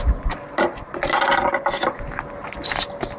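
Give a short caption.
Irregular light clinks and taps, like small metal objects jangling, over a faint steady hum.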